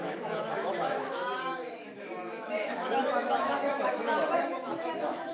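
Chatter of many people talking at once around restaurant tables, overlapping conversation with no single voice standing out, in a large room.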